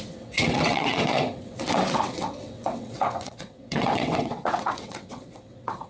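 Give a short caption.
Peeled garlic cloves tumbling onto a paper towel in a plastic food container and being spread around by hand.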